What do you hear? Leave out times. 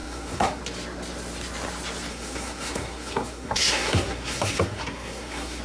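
A roll of iron-on vinyl sheet being handled and unrolled onto a cutting mat.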